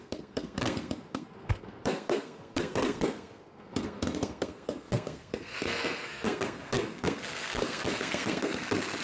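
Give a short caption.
A 168-shot firework cake firing a rapid, continuous barrage of launches and aerial bursts, shot after shot.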